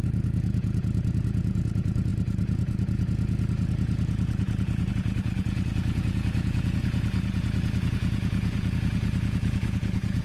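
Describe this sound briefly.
Yamaha R1's inline-four engine idling steadily through twin BOS aftermarket silencers.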